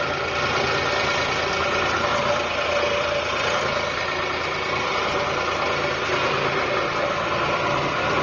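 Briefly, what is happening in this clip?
Wet cable granulator running steadily: a continuous mechanical drone with steady whining tones, with water spraying over its separating table.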